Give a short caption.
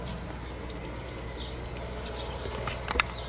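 Outdoor ambience with small birds chirping faintly throughout over a steady low hum. A handful of sharp, isolated clicks come from a kitten eating dry kibble off a plastic plate.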